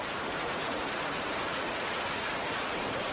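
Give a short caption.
A long string of firecrackers going off in a dense, continuous rapid crackle of bangs.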